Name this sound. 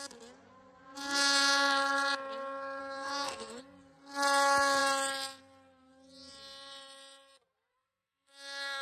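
snowmobile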